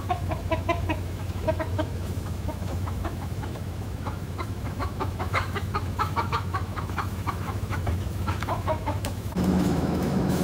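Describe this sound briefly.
Chickens clucking faintly in quick runs of short notes, in two spells with a lull between.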